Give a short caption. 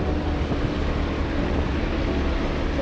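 Car driving along a snow-covered road: steady engine hum and road rumble, with wind buffeting the microphone.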